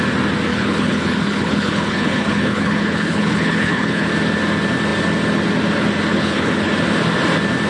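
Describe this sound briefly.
Claas Lexion combine harvester running steadily while cutting wheat.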